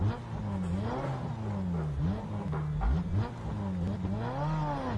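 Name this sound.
car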